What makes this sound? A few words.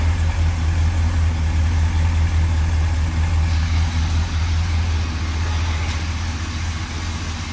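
car engine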